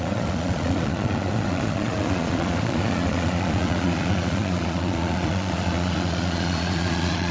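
Gatra GCH-858 combine rice harvester's engine running steadily with an even low hum while the machine works the field.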